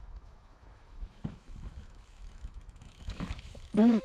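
Mountain bike's freewheel hub ticking as the rider coasts over grass, over a low rumble.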